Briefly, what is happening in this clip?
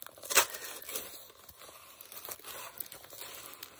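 Scissors cutting and prying into a taped cardboard box.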